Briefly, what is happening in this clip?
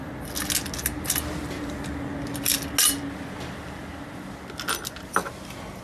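Small metal parts of an Ambassadeur 1500C baitcasting reel clinking as they are handled and set down.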